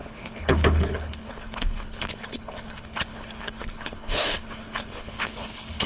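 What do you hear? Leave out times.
Close-miked eating: chewing and wet mouth sounds of braised chicken with glass noodles, with several short, louder rushes of noise.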